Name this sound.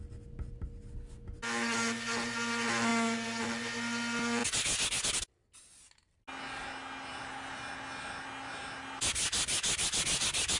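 sandpaper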